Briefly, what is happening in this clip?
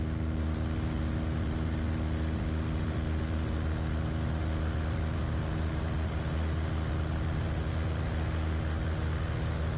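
Cessna 172's piston engine and propeller running steadily in flight: a constant low drone with an even rushing noise over it.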